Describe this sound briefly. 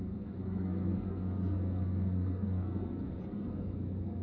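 Helicopter hovering overhead while lifting a load on a long line.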